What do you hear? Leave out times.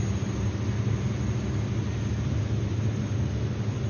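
A steady low rumble with no speech.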